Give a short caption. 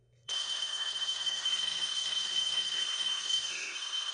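DeWalt 20V XR cordless drill boring a hole into a wooden lamp base.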